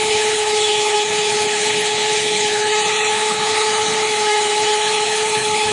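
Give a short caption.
Krisbow portable car vacuum cleaner running steadily, its small motor giving a constant high whine as the nozzle sucks up dust from the floor carpet.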